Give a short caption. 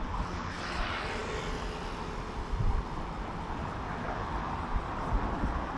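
Road traffic going by.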